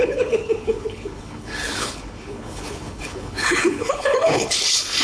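Young women chuckling and breathing out stifled laughs, breaking into louder laughter in the last second or two.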